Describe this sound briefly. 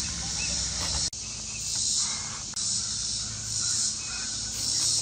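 Insects in the summer woods, a steady high hiss that swells and fades, over a low hum.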